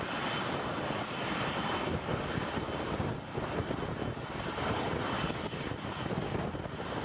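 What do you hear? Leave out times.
Twin Rolls-Royce Trent 700 turbofans of an Airbus A330-300 airliner running as it moves along the ground toward departure, a steady jet rumble and whine that grows louder as the plane comes nearer.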